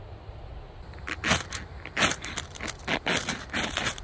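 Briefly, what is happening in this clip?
Ferrocerium rod scraped hard with a metal striker.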